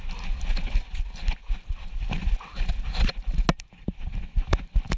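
A dog running over snow, heard from a camera strapped to its chest: its paws land in a quick, irregular run of thuds, with sharp clicks and knocks from the camera mount.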